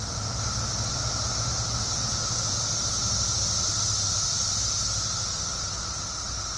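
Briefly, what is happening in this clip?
Chorus of Brood X periodical cicadas (Magicicada): a dense, steady high-pitched drone with a weaker, lower steady whine beneath it.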